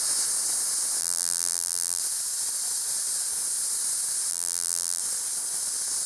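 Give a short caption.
Hand-held plasma cutter cutting through metal plate: the torch gives a steady, high hiss as the arc runs along the cut.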